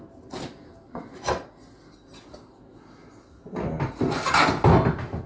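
Hand tools being handled and scraped against a drywall ceiling: a few light clicks, then a louder stretch of rattling and scraping with one sharp knock about five seconds in, as a nail is tapped up into the ceiling to find a roof truss.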